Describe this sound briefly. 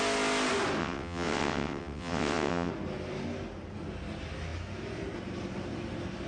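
High-performance V8 engines running on an engine dynamometer.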